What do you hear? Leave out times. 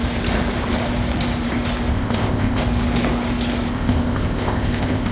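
A horse's hooves striking the sand footing of an indoor arena at a trot, a faint run of soft hoofbeats. A steady low hum runs underneath.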